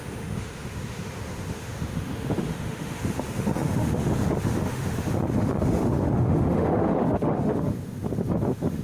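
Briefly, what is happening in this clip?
Sea waves breaking and washing up a sandy beach, with wind buffeting the microphone.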